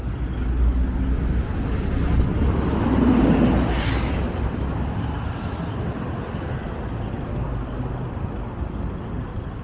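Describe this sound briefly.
City street traffic: cars running and passing, with a steady low rumble throughout.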